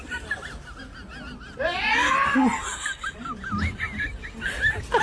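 A person laughing hard, with the loudest burst of laughter about one and a half seconds in.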